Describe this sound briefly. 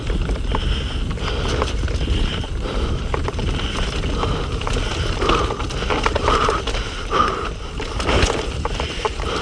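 Mountain bike descending a rocky downhill trail: a constant clatter and rattle of tyres and frame over rock, with a heavy low rumble underneath.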